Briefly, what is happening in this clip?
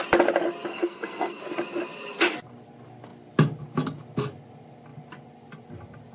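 Steel bar clamps being tightened around a glued stack of wooden rings: scattered metal clicks and knocks.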